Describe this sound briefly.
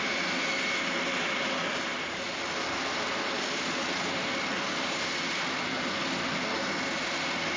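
Grob 109B motor glider's piston engine and propeller running steadily through landing rollout, with a constant high whine over the engine noise.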